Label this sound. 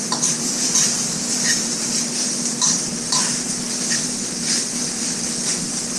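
spoon and wok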